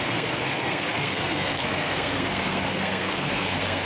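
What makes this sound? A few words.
rain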